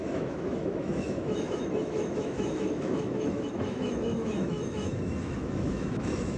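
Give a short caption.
Four-wheel tram running, heard from inside the driver's cab.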